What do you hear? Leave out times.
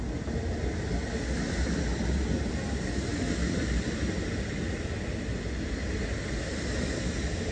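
DART electric train running past on the rails with a steady rumble of wheels.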